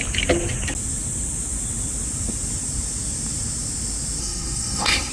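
A golf club strikes the ball once, a single sharp crack about four and a half seconds in: the tee shot on a par-5 hole. A steady high-pitched drone runs underneath.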